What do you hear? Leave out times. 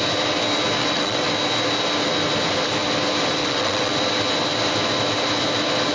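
Horizontal boring mill running with a steady whine from the spindle and drives.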